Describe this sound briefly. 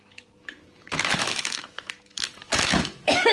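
A woman coughing and breathing out hard.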